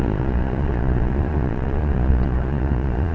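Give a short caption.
Car running on the road, heard from inside the cabin: steady low road and engine rumble.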